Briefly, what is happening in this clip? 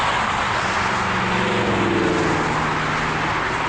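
Steady freeway traffic on Highway 15: a continuous rush of tyre and engine noise from cars and trucks streaming past. Single vehicles swell louder as they pass.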